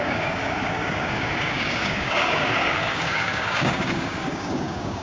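Steady vehicle engine and rattle noise heard from inside a vehicle's cab, easing slightly near the end.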